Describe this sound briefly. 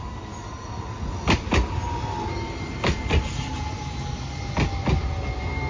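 Hiroden Greenmover Max articulated low-floor tram passing close by. Its wheels clack over rail joints in three double beats, over a steady rumble, with a motor whine that slowly falls in pitch.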